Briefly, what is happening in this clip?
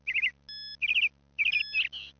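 A songbird chirping and trilling in quick, repeated bursts, laid over a faint steady low hum.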